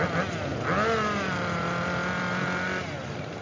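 Oshima 2P earth auger's two-stroke engine being revved: three quick throttle blips, then a rev rising about a second in and held high for about two seconds before it drops back to a lower run.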